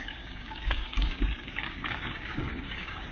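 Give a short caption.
Mountain bike rolling along a gravel trail: steady noise of tyres on loose gravel, with scattered clicks and rattles from the bike and a couple of heavier knocks.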